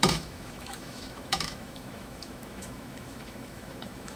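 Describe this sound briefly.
Brine being ladled from a stainless stockpot into canning jars through a plastic funnel.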